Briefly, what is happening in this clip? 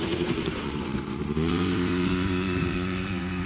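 Quad bike (ATV) engine running and revving through a ride on sand.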